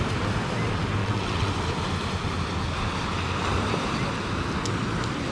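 Small waves breaking and washing steadily over a pebble shore, with some wind on the microphone adding a low rumble.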